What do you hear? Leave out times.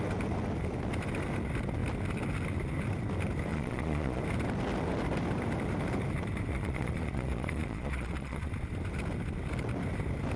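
Freefall wind rushing over a skydiver's body-worn camera microphone: loud and steady.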